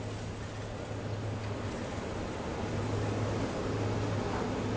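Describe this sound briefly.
Siemens ER20 diesel locomotive running through at speed.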